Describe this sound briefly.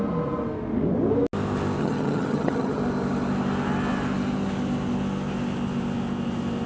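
Motorcycle engines heard from onboard cameras across several spliced clips, the sound changing abruptly at each cut.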